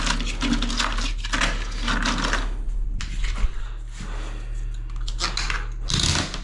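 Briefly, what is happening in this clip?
Plastic tile-levelling clips and wedges being handled and pushed into place between wall tiles: a run of irregular clicks, scrapes and rubbing strokes, over a steady low hum.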